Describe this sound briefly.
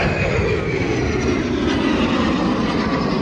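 An aircraft flying past, its engine note slowly falling in pitch as it goes by.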